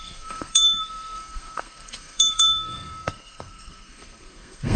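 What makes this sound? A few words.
bell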